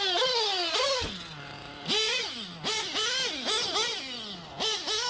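Novarossi .25 nitro engine in a 1/8-scale RC truggy revving in repeated throttle blips, its high pitch rising and falling about twice a second after a long fall in the first second. Two low thumps come in the first second and a half.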